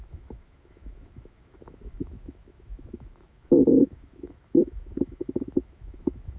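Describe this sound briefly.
Human stomach rumbling and gurgling from an upset stomach after a heavy meal: faint gurgles.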